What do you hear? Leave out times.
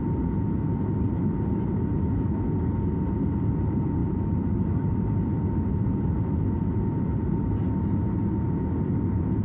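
Cabin noise of a Boeing 737 MAX 8 airliner on final approach: a steady deep rumble of engines and airflow, with a steady whine above it that holds one pitch throughout.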